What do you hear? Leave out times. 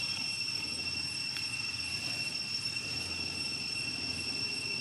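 Steady, unbroken high-pitched insect drone holding two even pitches, over a low continuous rumble.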